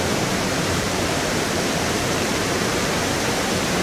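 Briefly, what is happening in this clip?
Steady rush of a rocky creek pouring over low rock ledges and cascades.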